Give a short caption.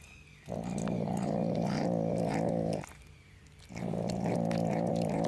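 Asian leopard cat growling over a raw chicken drumstick it is eating.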